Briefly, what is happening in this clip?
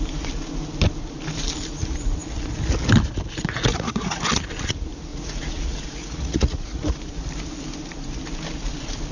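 Leaves and banana-leaf wrappings rustling and scraping, with irregular knocks against branches, as someone climbs a tree. A steady low hum runs underneath.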